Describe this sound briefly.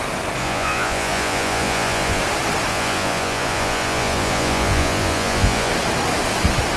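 Steady rush of sea surf, with a few brief low thumps on the microphone.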